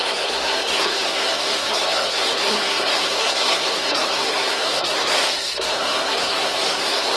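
Spirit box radio scanning through stations, giving a steady hiss of static with a brief swell about two-thirds of the way through.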